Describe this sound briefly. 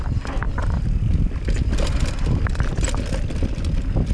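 Mountain bike descending a rough trail: a steady low rumble from the tyres over dirt and rocks, with frequent clattering knocks from the bike.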